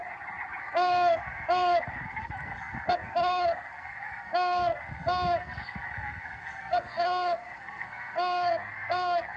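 Great horned owl calling: short, arched, pitched notes, mostly in pairs, a pair about every two seconds. This is one of the many calls the species makes besides its familiar hoot.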